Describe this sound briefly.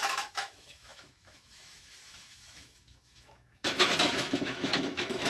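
Dishes washed by hand.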